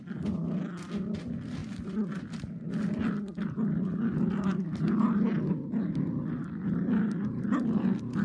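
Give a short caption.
Cocker spaniel puppies, nearly eight weeks old, growling almost without a break as they play tug of war with a soft toy.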